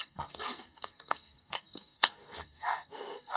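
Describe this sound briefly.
Close-miked eating sounds from chewing spicy chicken by hand: scattered wet clicks and smacks of mouth and fingers.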